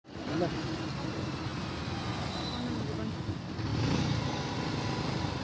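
Road traffic noise from cars and motorcycles on a city street, a steady haze that gets a little louder about three and a half seconds in. A person's voice calls out briefly near the start.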